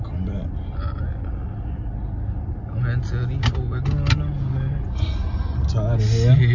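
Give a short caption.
Steady low rumble of a car heard from inside the cabin.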